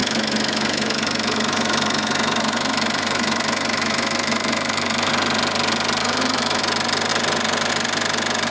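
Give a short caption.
Cinema film projector running: a steady mechanical clatter over a constant motor hum.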